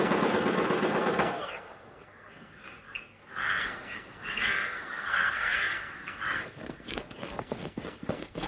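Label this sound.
machine gun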